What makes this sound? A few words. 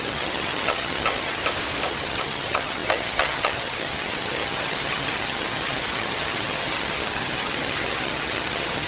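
hand tool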